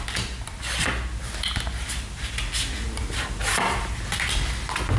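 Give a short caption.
Tarot cards being drawn from a deck and laid down on a wooden tabletop: irregular taps and short sliding rubs of card on wood.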